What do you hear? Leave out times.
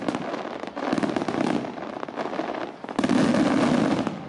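Aerial fireworks going off in rapid, dense volleys of bangs and crackle.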